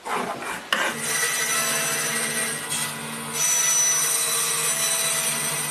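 Small power saw running steadily while its blade cuts through plywood, with a rasping cut over the motor's even hum. It comes in about half a second in and grows louder about midway.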